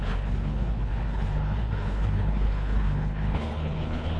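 Suzuki GSX-S1000GT's inline-four engine running on the move, under heavy low wind rumble on the microphone. The engine note shifts about three and a half seconds in.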